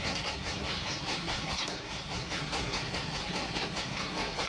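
Band sawmill running steadily, a continuous machine noise with a fast rattle.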